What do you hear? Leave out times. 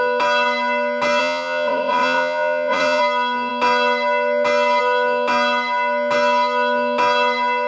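Two bronze church bells swinging and ringing together, the larger 2004 Feniks Žalec bell on B and the smaller 1929 Luigi Magni bell on D. They strike in an even, rapid rhythm, their tones overlapping and humming on between strokes.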